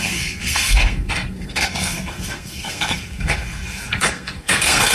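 Folded stainless-steel laundry drying rack being handled and lowered: its metal tubes and joints click and rattle, with a dull thump about a second in and a louder run of clicks and knocks near the end.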